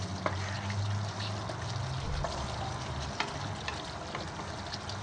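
Chicken curry gravy faintly bubbling in a frying pan as a wooden spatula stirs it, with a few light taps of the spatula against the pan about a second apart.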